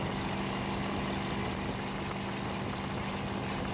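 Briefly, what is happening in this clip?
Motorboat engine running steadily at towing speed, with the rush of water and spray from the wake.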